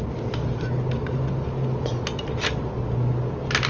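Plastic CD jewel case being handled, giving scattered light clicks and taps as a photocard is worked out of it, with a few quick clicks near the end.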